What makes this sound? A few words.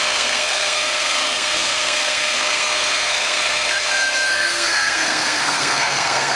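angle grinder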